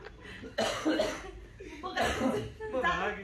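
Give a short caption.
A group of people laughing together.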